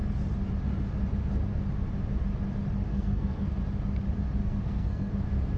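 A steady low hum and rumble with a constant tone, unchanging throughout, and a faint hiss above it.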